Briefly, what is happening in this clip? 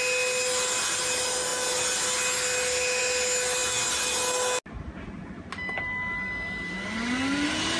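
Kessler K-9998 cordless handheld vacuum cleaner running with a steady motor whine.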